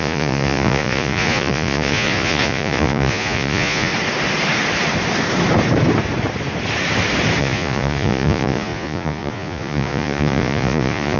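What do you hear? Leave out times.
Heavy storm seas crashing over a ship's bow and washing across the deck, with strong wind buffeting the microphone. The rush of water surges several times as waves break.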